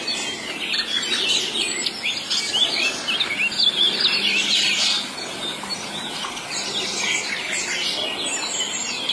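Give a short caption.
Small birds chirping and singing in a dawn chorus, many short overlapping calls throughout.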